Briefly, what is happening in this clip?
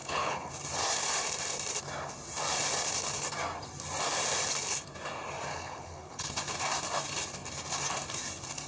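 Dry sand-cement lumps crushed and crumbled by hand: irregular gritty crunching as the chunks break, with powder and grit rubbed and sifted through the fingers.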